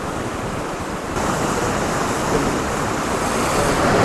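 Heavy sea surf breaking and churning against the rocks below, a steady rushing hiss that swells about one and a half seconds in as a wave surges.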